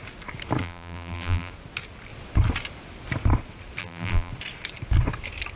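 Hiking footsteps on a rocky mountain trail: irregular crunches and clicks of boots on loose gravel and stone, with a few heavier thuds of steps down onto rock.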